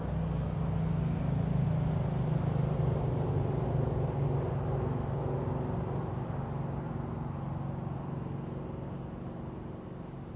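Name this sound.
vehicle engine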